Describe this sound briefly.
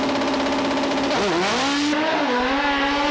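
Pro Comp drag-racing motorcycles held at steady high revs on the starting line.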